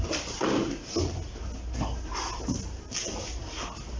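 Light kickboxing kicks landing on a partner's thigh: several dull thuds, the loudest about half a second in, with footwork shuffling on the training mat between them.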